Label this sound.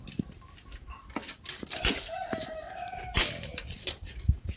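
cracks, chicken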